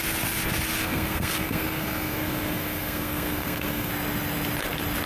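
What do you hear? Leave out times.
Rustling and handling noise with a few sharp clicks and a short scrape, over a steady low hum and hiss.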